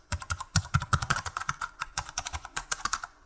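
Computer keyboard typing: a quick, uneven run of keystroke clicks, several a second, with a brief pause about three seconds in.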